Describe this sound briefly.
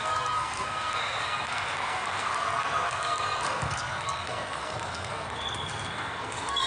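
Busy indoor volleyball hall: many voices talking and shouting over one another, with thumps of volleyballs being hit and bounced. Short high whistle blasts sound several times across the hall, typical of referees' whistles.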